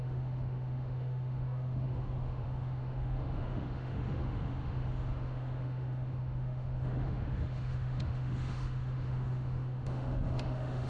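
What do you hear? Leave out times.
A steady low hum, like a small motor running, over a background rush of water and wind, with a few faint clicks scattered through it.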